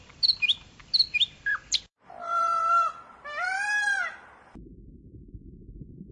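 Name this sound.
animals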